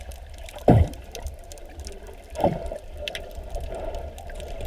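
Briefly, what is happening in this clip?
Water noise heard underwater.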